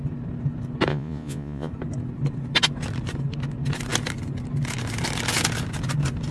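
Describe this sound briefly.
Candy and glass jars being handled: repeated clicks and clinks of pieces and lids against glass, with several stretches of plastic candy bags crinkling, over a steady low hum.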